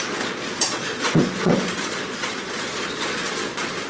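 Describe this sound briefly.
Metal clinking and clattering as a Hino six-cylinder cylinder head is handled and set down on a steel workbench.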